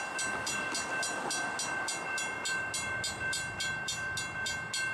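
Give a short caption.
A train passing, with a rushing noise of wheels on rail.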